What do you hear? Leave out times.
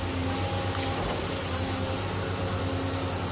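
A heavy machine's engine running steadily at an even pitch, with scattered clicks and knocks over it.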